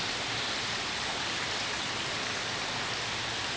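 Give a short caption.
Creek water flowing over rocks as a steady rushing noise.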